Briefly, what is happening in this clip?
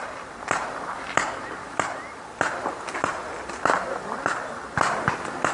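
Footsteps of a person walking.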